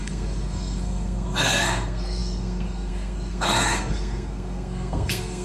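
A man breathing hard with each rep of overhead barbell presses: three short breaths about two seconds apart, over a steady low hum.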